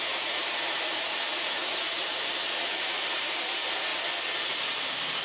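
Handheld hair dryer blowing a steady rush of air with a faint high whine, getting slightly louder about five seconds in.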